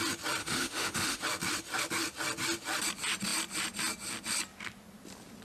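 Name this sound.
hand saw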